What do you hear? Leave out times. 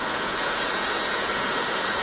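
Handheld electric hair dryer blowing steadily, a constant airy hiss with a faint steady high whine in it.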